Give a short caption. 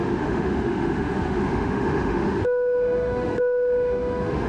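Cabin sound of a Boeing 737 MAX 8 taxiing, heard from a window seat ahead of the wing, its CFM LEAP-1B engines at idle: a steady rumble with a low hum.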